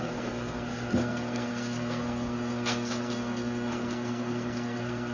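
A steady machine hum with a few fixed tones, broken by a soft thud about a second in and a sharp click near three seconds.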